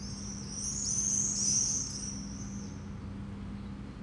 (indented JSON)
{
  "title": "Natural History Museum, Tartu, summer morning with swifts",
  "date": "2010-06-30 07:05:00",
  "description": "swifts, cars, mowing machine",
  "latitude": "58.37",
  "longitude": "26.72",
  "altitude": "67",
  "timezone": "Europe/Tallinn"
}